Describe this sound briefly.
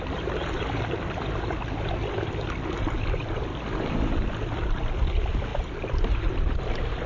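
Wind buffeting the microphone over water sloshing and splashing around a kayak.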